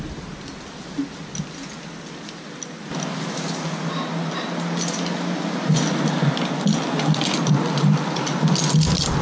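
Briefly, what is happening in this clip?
Metal tree-climbing hardware, carabiners and a rope-climbing device, clinking and jingling in short irregular bursts as the climber swings and lowers himself on the rope.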